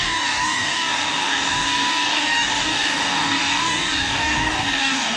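FPV racing quadcopter's motors whining at a high pitch that wavers with the throttle. Near the end a few sharp knocks sound as the drone comes down onto a parked car's boot, and the motor whine cuts off.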